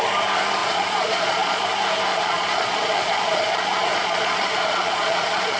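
Countertop blender running steadily, mixing flour into a potato batter.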